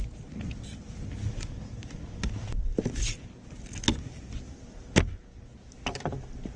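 Fillet knife cutting through a mutton snapper on a plastic cutting board, with scraping and about six sharp knocks of the knife and fish against the board, over a steady low rumble.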